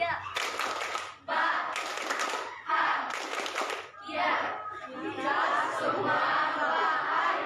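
A class of students clapping their hands together in several loud bursts of about a second each. A single voice leads off at the start, and from about halfway through many voices call out together over the clapping.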